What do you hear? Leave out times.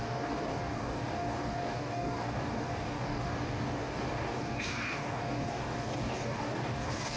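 Diesel railcar (Mizushima Rinkai Railway MRT300 series) running steadily along the track, its engine drone mixed with wheel-on-rail noise.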